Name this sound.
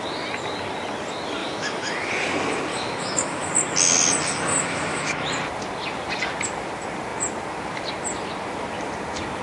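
bird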